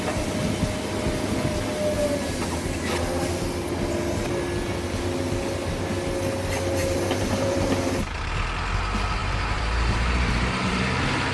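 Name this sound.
truck engine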